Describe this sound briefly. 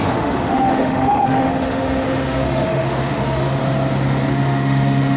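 Interior running sound of a JR East E231-1000 series commuter train under way: a steady electric traction hum with rolling wheel and rail noise.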